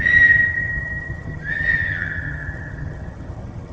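Two long, steady, high whistle tones: the first loud and held about a second and a half, the second softer, dropping slightly in pitch partway through before fading.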